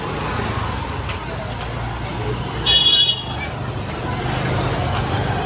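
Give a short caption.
Street traffic.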